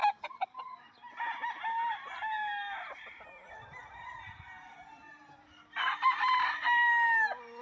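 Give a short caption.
Several gamecocks crowing one after another, crows overlapping from different birds.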